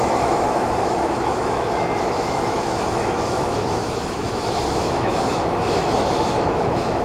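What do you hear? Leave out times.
Interior running noise of a Kawasaki Heavy Industries C151 metro train in a tunnel: a steady, loud roar of wheels on rail with faint hissing in the upper range.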